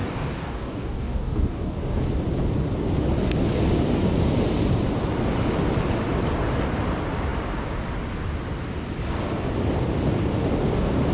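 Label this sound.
ocean surf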